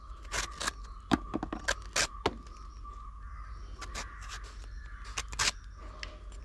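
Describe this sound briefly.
A large kitchen knife cutting and trimming fresh jackfruit: irregular sharp clicks, knocks and scrapes as the blade goes through rind and flesh, a few much louder than the rest. A steady thin tone runs underneath.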